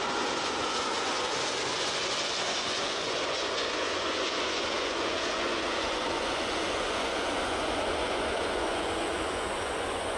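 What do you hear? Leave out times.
An Airbus A330-300's Rolls-Royce Trent 700 turbofan engines on landing approach, passing low overhead with steady jet noise. A whining tone slides down in pitch as the aircraft goes by.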